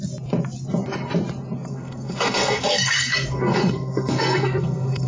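Dishes and cutlery clinking and clattering: a string of light knocks, with a louder clatter about two and a half seconds in, over a steady low hum.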